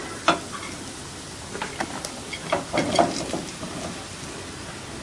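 Thick raw bitter gourd (karela) rounds dropped by hand into a pan of fried onion masala. They make a scatter of light, irregular taps and patters, most of them about two to three seconds in, over a faint steady frying hiss.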